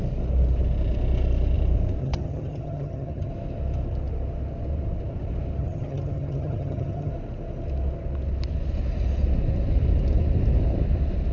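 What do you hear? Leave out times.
Fishing boat's engine running with a steady low rumble, mixed with wind and sea noise on the microphone.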